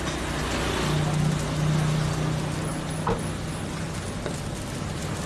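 A steady engine drone over busy street noise, growing a little louder in the middle, with one sharp clink about three seconds in.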